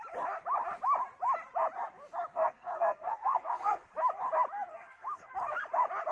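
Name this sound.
dog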